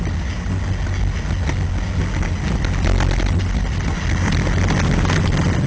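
A moving vehicle's engine and road noise: a loud, steady low rumble.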